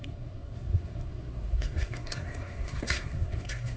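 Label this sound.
clicks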